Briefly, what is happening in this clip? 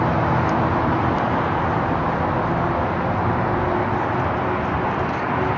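Steady outdoor background noise, a low rumble and hiss like distant traffic, with no clear separate events.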